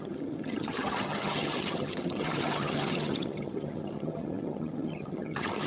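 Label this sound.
fish splashing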